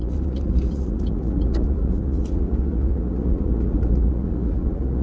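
Steady low rumble of a car's engine and tyres on the highway, heard from inside the cabin, cutting in abruptly just after the start.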